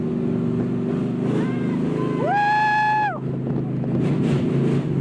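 Monster truck engine running steadily as the truck drives. About halfway through, a rider lets out one long whoop that rises, holds and falls away.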